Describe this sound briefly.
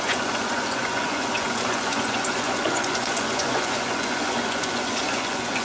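Battered chicken gizzards deep-frying in a pot of hot oil: a steady sizzle with a few sharper pops scattered through it.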